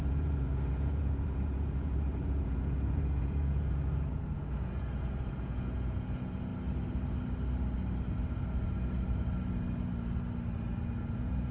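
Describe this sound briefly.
Engine and road rumble of a moving vehicle heard from inside the cabin.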